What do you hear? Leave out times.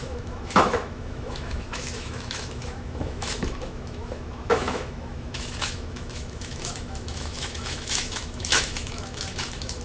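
Foil trading-card pack wrappers crinkling and tearing open by hand, in many short crackles with a few sharper clicks.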